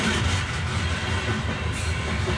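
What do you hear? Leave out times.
Camera drone's motors and propellers running with a steady hum, heard on its own on-board camera, with wind buffeting the microphone.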